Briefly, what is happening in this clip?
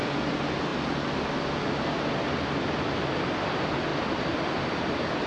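Steady, loud, rushing noise with a few faint steady hum tones running through it, the constant background roar of a large steel mill hall. It shows no breaks or knocks.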